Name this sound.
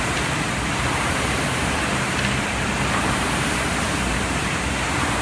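rowing machine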